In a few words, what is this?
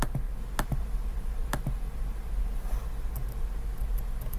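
laptop clicks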